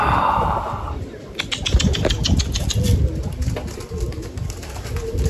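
Racing pigeons at the loft: a rush of wing flapping at the start, then a quick run of sharp wing claps, and a brief low coo near the end, with wind rumbling on the microphone.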